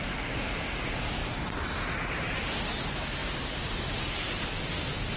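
La Paz waterfall's steady rushing roar as a tall single drop plunges into its pool. A single sharp click sounds about one and a half seconds in.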